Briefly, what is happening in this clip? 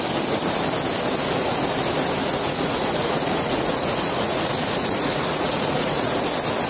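Heavy rain pouring down onto the wet street and market stalls: a dense, steady hiss that does not let up.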